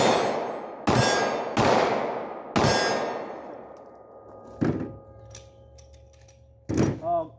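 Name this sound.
pistol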